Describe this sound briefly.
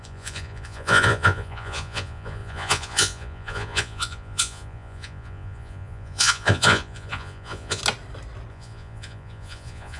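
A plastic Happy Meal toy handled with gloved hands on a table: scattered clicks, taps and rubbing of plastic.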